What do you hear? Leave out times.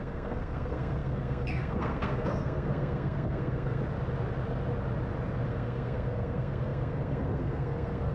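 Steady drone of a large car ferry's diesel engines and propellers working as the ship pulls away from its berth, a constant low hum and a steady mid tone over the rushing noise of churned water.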